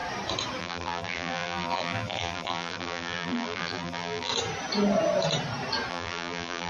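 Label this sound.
computer mouse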